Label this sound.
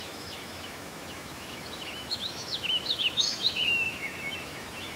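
birds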